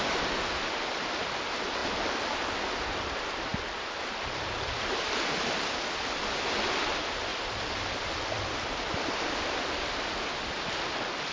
Soundscapes > Nature
SeaShore Wave 3
wave, nature, beach, seashore, sea